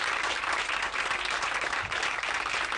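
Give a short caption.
Audience applauding: many hands clapping in dense, steady applause.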